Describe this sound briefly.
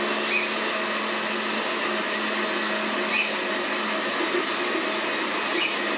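Countertop electric blender running steadily, blending apple pieces with yogurt, oat bran, chia and flaxseed into a smoothie.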